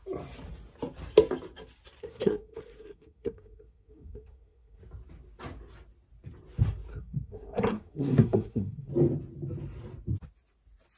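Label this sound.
handling noise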